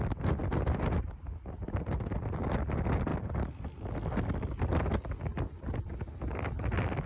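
Wind buffeting a phone's microphone on a moving motorcycle, a loud gusting rush that swells and dips every second or so, with the motorcycle's running and road noise mixed in underneath.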